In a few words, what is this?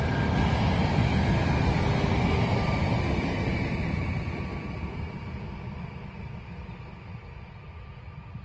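train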